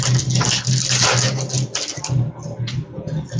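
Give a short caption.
Hockey card packs being handled and torn open: dense irregular crinkling of wrappers and clicking of cards.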